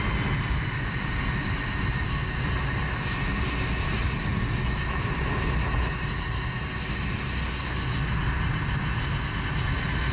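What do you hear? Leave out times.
Energica Eva electric motorcycle at speed: heavy wind rush on the microphone, with the electric motor's thin high whine drifting gently up and down as the speed changes.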